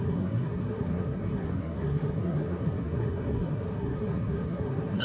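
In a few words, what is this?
gunshot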